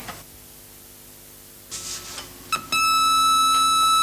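A key click on a BTX terminal keyboard, a few scattered clicks, then about three seconds in a steady, high-pitched beep-like tone sets in and holds. It is the modem's carrier tone as the phone line to the Bildschirmtext exchange connects.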